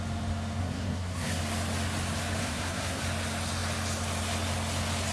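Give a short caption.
LeisuWash EG touchless car wash spraying high-pressure water jets onto a van, a loud hiss of spray over a steady low machine hum.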